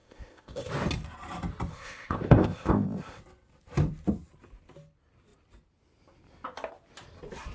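Timber being handled against a wooden shelf frame: irregular scraping and knocks, with a sharp knock about four seconds in. Smaller knocks near the end as a stepladder is climbed down.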